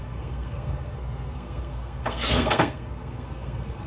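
One brief rustling swish of a hairbrush drawn through the long hair of a half wig, about two seconds in, over a steady low hum.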